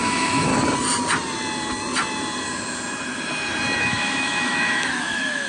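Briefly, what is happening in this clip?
Numatic Henry vacuum cleaner's late-1980s motor running with a steady whine, with a few sharp clicks from debris being blown out.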